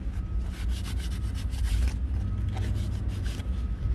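A towel rubbing a small plastic car door-handle bowl cover in quick, uneven back-and-forth wiping strokes, cleaning it with alcohol to take off grease.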